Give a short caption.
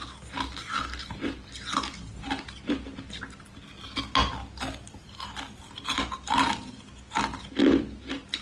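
Frozen violet ice bars being bitten and chewed close to the microphone.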